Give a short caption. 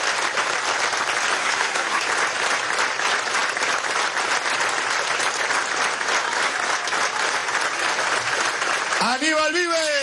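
A large crowd clapping steadily and without a break, a sustained minute of applause given as a tribute to someone who has died.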